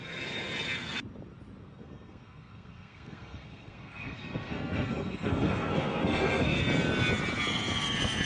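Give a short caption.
Twin TF34 turbofan engines of an A-10C Thunderbolt II flying past.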